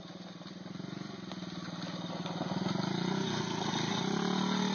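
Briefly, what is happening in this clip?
Small 90cc dirt bike engine coming closer and growing steadily louder.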